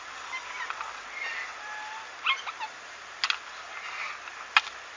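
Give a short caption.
Soft, scattered chirps and squeaks from an Alexandrine parakeet and an Indian ringneck parakeet, with a few brief whistles and several sharp clicks.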